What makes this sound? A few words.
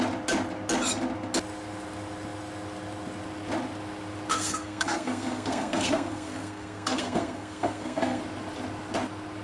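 frying pan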